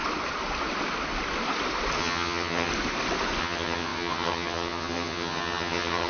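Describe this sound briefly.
Small, fast-flowing stream rushing over riffles and a little cascade, a steady rush of water.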